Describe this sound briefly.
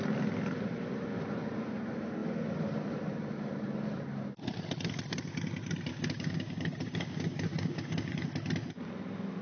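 Motorcycle engine running steadily at road speed, with wind rushing over the microphone.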